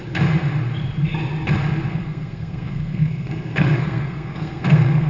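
Squash rally: the ball is struck by rackets and hits the walls, a sharp crack about every one to two seconds, five in all.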